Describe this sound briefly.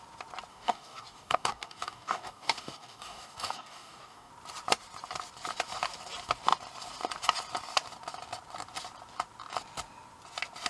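A sheet of pre-creased origami paper being folded by hand: crackling, crinkling and rustling as the creases are pressed and collapsed, with scrapes of the paper sliding on the table.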